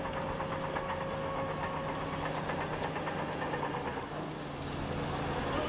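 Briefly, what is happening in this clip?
Heavy diesel engines of earthmoving machinery running, their pitch rising and falling several times as they rev and take load.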